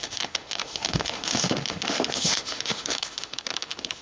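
Rapid, irregular clicking and crackling handling noise as the webcam is picked up and carried.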